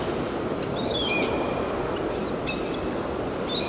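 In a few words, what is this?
surf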